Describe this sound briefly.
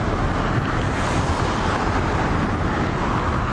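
Steady rush of wind and road noise from a moving car, with wind buffeting the microphone.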